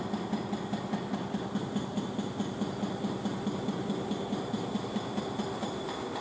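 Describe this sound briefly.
Hydraulic breaker on an excavator boom hammering a brick wall: rapid, evenly spaced blows in two long runs.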